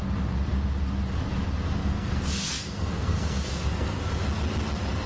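BNSF freight train led by several GE Dash 9 diesel locomotives passing close by, engines running with a heavy, steady low rumble. A short hiss comes about two and a half seconds in, and a faint high steady whine sets in near the end.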